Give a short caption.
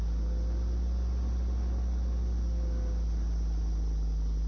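Caterpillar 375L excavator's diesel engine running steadily under working load, heard from inside the cab. Its pitch dips and rises a little as the hydraulics swing the boom and dump the bucket.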